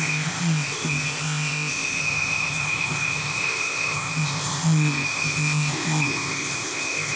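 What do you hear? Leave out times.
Electric random orbital sander running on a bare wood floor with a dust-extraction vacuum drawing through its hose: a steady hum under a high whine that wavers slightly as the sander is worked along the edge.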